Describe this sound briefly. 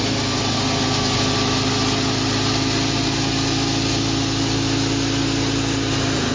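FIAT 640 tractor driving a wheat thresher, the tractor's diesel engine and the threshing machine running together under load as a loud, steady drone. The engine pitch dips slightly and recovers a few times.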